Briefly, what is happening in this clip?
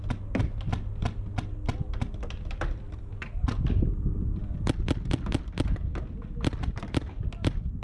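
Paintball markers firing: scattered sharp pops.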